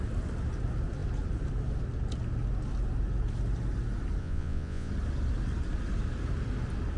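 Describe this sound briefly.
A steady low rumble of outdoor background noise.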